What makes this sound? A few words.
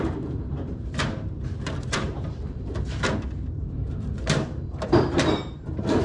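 license plates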